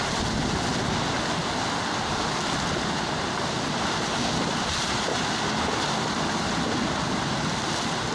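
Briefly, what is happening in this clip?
Geyser erupting.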